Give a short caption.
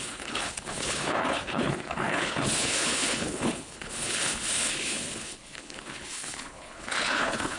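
Wet, soapy bath sponges being squeezed again and again, each squeeze a squelch with crackling foam.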